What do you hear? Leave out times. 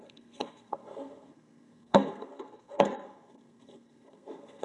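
Metal clicks and taps from a piston, wrist pin and socket being handled as the wrist pin is started into the piston's pin bore.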